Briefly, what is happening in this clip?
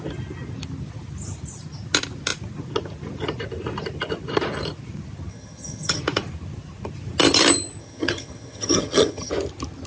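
Small metal parts being handled, giving scattered light clinks and taps.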